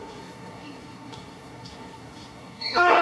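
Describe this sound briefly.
Horn of a South Shore Line electric train car sounding as the train approaches: seven blasts, long and short in turn, each a chord of several pitches.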